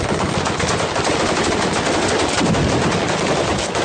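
Ground firework battery (batteria alla bolognese) firing: a dense, rapid string of firecracker bangs that starts suddenly and goes on without a break.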